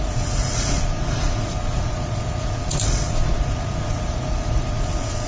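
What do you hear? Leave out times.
Computer mouse button clicking.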